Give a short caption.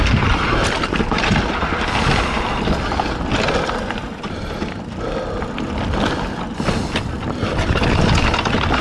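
Mountain bike rolling over a dirt trail: tyres crunching on dirt and roots, with the frame and drivetrain rattling and knocking over bumps.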